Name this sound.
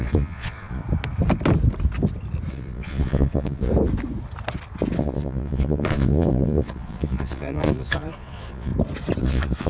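skateboard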